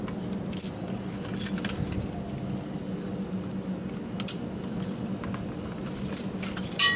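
Light steel chain links and an S-hook clinking and jangling as the chain is handled and clipped onto a PTO drive shaft's wide-angle guard, a few scattered clinks with several close together near the end, over a steady low hum.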